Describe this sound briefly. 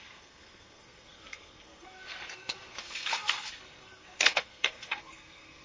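Tackle being handled in a hard plastic tackle case: scattered clicks, knocks and rattles of small plastic boxes and lures, with bag crinkling.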